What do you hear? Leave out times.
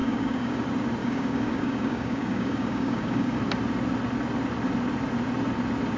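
A steady low hum throughout.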